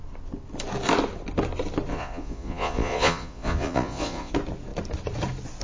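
A cardboard box being opened by hand: its tucked-in flaps pulled loose and lifted, making a string of short scrapes, taps and rustles of card, two or three of them sharper than the rest.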